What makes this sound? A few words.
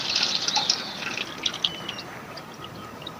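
corn husk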